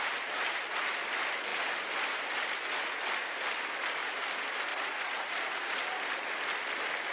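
Arena crowd applauding steadily, a continuous wash of many hands clapping.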